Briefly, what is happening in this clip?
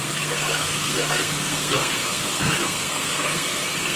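Chrome push-button hand dryer blowing a steady, loud rush of air.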